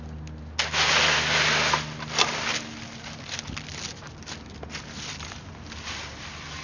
Collège Pons, Perpignan, France - Ramassage des feuilles mortes
L'employé ramasse les feuilles mortes dans la cour à l'aide d'une pelle et d'un râteau et les charge dans son camion.